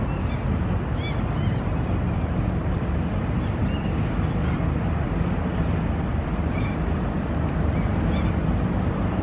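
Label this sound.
ship engine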